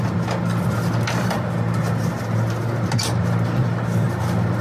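Scattered clicks and knocks of hand tools working on the M156 V8 engine, with one louder clank about three seconds in, over a steady low hum.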